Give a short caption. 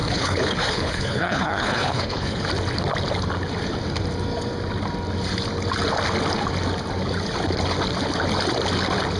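Kayak paddling on a river: irregular paddle strokes splashing and dripping in the water, with wind buffeting the microphone.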